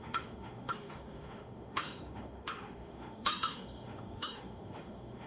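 Metal teaspoon clinking against a porcelain teacup while stirring honey into tea: about nine light clinks at uneven intervals, two of the loudest close together about three and a half seconds in.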